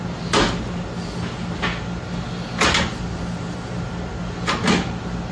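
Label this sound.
radiator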